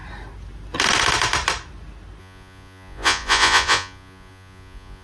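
Graef CM900 burr grinder's grind-setting collar being turned, clicking quickly through its detent steps in two short runs: a longer run about a second in, and a shorter one a couple of seconds later.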